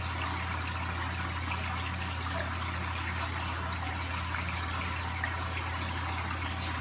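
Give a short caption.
Aquarium equipment running steadily: a low pump hum under a constant trickle and splash of water circulating in the tank.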